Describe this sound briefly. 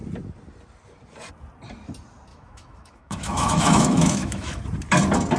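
Hand tools and metal parts clanking and scraping during engine removal, in short clips cut together.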